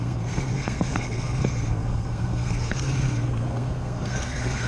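A boat's outboard engine running steadily, with wind on the microphone and scattered light clicks from a spinning reel being cranked against a hooked fish.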